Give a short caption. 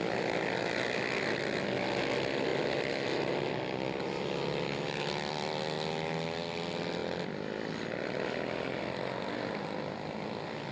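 Several racing quad ATV engines revving hard. Their overlapping pitches keep rising and falling as the quads accelerate and lift off around the dirt oval.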